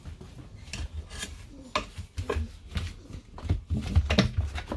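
English Springer Spaniel puppies scuffling and play-fighting on a chequer-plate floor: irregular scratching and scraping, with sharp clicks of claws and paws.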